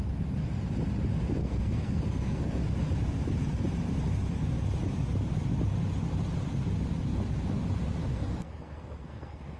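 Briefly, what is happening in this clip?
Inland motor cargo ship's engine and propeller wash rumbling loudly as the stern passes close by, with wind on the microphone.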